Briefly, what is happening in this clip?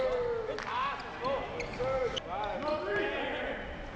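A basketball bouncing on a hard court, with players shouting and calling out to each other during play.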